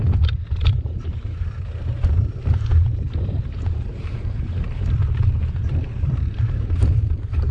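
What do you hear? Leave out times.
Mountain bike ridden along a rough forest singletrack, heard from a camera mounted on the bike or rider: wind buffeting the microphone as a steady low rumble, with frequent clicks and knocks as the bike jolts over the ground.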